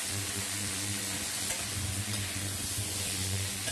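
Star fruit and tomato pieces sizzling in hot oil in a stainless steel kadai while a metal spatula stirs them, with a few light scrapes. A steady low hum runs underneath.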